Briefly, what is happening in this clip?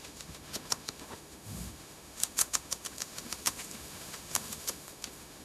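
Guinea pig eating lettuce: quiet, crisp crunching clicks in irregular runs as it chews.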